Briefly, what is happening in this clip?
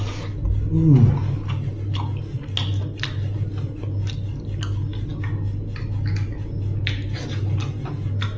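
Irregular light clicks and clinks of kitchen utensils and dishes being handled, over a steady low hum.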